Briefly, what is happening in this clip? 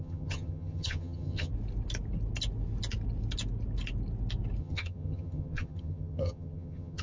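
Steady low hum inside a car cabin.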